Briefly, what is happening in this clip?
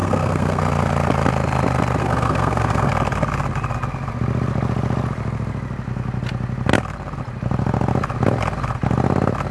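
Yamaha XSR700's parallel-twin engine running through an Akrapovic carbon full exhaust with the dB killer fitted, heard under way.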